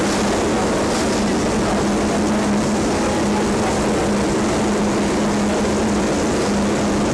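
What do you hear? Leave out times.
Engines of several 1000cc four-cylinder MotoGP racing motorcycles running together on the starting grid: a loud, steady, blended engine note.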